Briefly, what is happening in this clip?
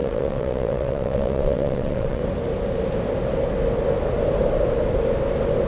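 A steady rumbling noise with a hum-like band in the low-middle range, unchanging throughout.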